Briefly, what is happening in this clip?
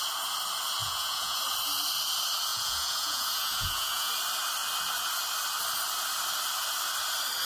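Dental high-volume suction tip held in a patient's mouth, hissing steadily as it draws air and saliva.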